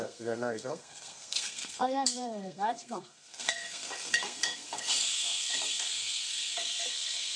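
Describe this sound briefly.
Chopped small onions frying in hot oil in an aluminium pot, stirred with a steel ladle.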